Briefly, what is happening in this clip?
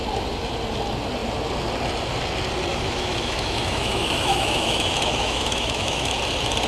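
Model train running on the layout track.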